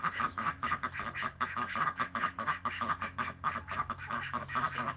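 White domestic ducks quacking in a rapid, uneven run of short quacks.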